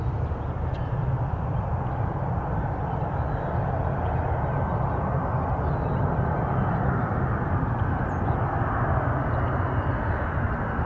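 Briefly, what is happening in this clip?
Aircraft engine noise.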